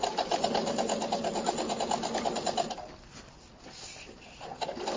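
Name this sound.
sewing machine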